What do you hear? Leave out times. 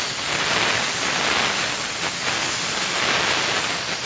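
Gravity-feed compressed-air spray gun spraying automotive paint onto a car panel.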